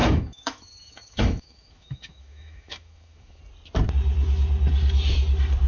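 Pickup truck tailgate slammed shut, followed by a second heavy thud about a second later and a few light clicks. About three and a half seconds in, a steady low engine rumble from the Ram 1500 pickup sets in suddenly and keeps going.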